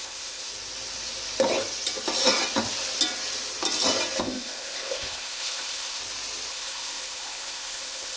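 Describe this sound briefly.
Food frying in hot oil in a pan, with a steady sizzle.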